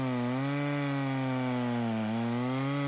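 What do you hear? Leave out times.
McCulloch Pro Mac 650 two-stroke chainsaw, its carburettor ungoverned, at full throttle cutting through a thick log. The engine note sags and recovers over and over as the chain loads up in the wood.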